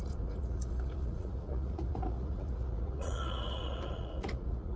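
A steady low background hum with a few faint clicks, and a short breathy exhale with a faint whistle-like tone about three seconds in.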